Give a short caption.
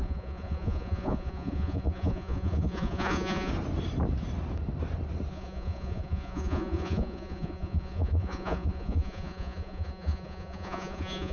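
Diesel locomotives hauling a loaded grain train slowly past, with a deep steady engine rumble throughout. Over it, wheels click and knock on the track.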